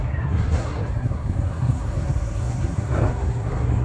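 Pencil drawing on paper, faint scratchy strokes, the clearest about three seconds in, over a steady low hum.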